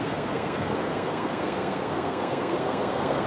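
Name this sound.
sea waves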